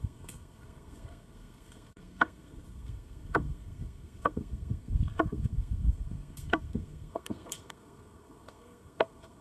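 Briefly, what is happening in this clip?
Kitchen knife slicing button mushrooms on a wooden cutting board.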